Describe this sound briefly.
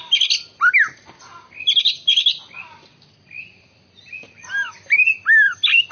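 White-rumped shama (murai batu) singing hard and continuously.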